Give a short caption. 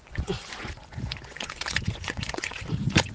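Thick wet mud squelching and sloshing as hands scoop through it and a plastic basket of mud and catfish is dragged and lifted, with scattered clicks and splatters.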